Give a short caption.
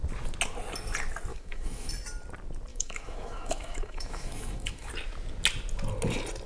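Close-miked chewing of soft noodles, with a metal fork clicking and scraping against a glass bowl in many irregular sharp ticks.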